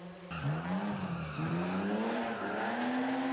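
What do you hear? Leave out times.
Rally cars driven flat out through stage corners one after another. Their engines rev up and drop back in steps at each gear change, with some tyre squeal.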